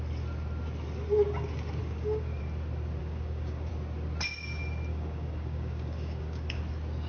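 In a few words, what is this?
ratchet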